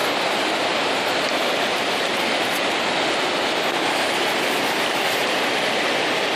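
Fast-flowing river rushing over rapids: a steady, even rush of water, with a single small click about three and a half seconds in.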